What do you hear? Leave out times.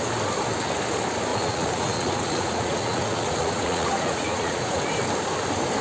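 A broad, fast-flowing river rushing, a steady wash of running water.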